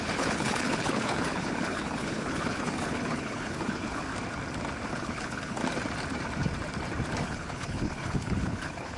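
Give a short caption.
Steady road traffic noise from motor vehicles.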